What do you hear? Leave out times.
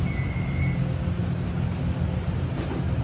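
Kaohsiung MRT train standing in the station with a steady low hum from its equipment.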